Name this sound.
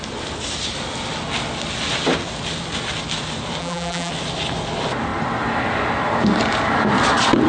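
rag wiping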